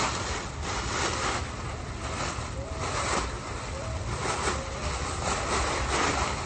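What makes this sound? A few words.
plastic bag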